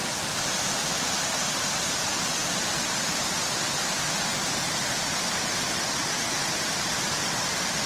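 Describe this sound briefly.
Water rushing and splashing over low, stepped rock ledges of a small waterfall.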